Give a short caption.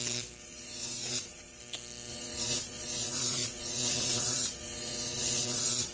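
Jacob's ladder: a 12,000-volt neon sign transformer's arc jumping between two copper wires, giving a loud electric buzz.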